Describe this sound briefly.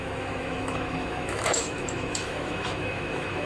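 Metal fluted pastry wheel cutting puff pastry on a board.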